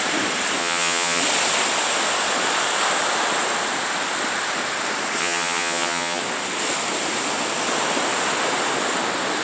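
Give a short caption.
Small surf breaking and washing up a sandy beach.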